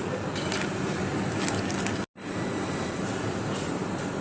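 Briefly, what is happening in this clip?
Steady supermarket ambience.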